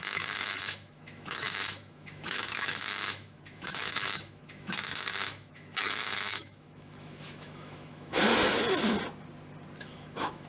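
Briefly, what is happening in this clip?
MIG welder laying a run of short stitch welds on the car's steel sill and wheel-arch repair.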